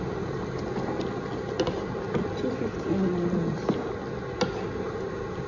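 Curry simmering in a pan with a steady bubbling hiss while a wooden spatula stirs the chicken and potatoes, knocking sharply against the pan a few times, loudest about four and a half seconds in.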